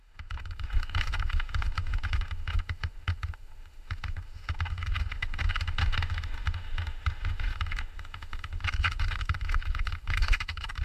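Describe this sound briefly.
Mountain bike riding fast down a dirt and gravel singletrack, with wind rumbling on the microphone and the tyres and bike rattling and clattering over the ground.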